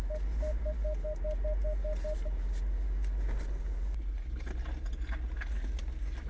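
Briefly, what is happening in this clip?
Off-road vehicle's engine running over a steady low rumble.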